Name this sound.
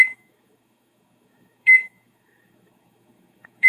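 microwave beeper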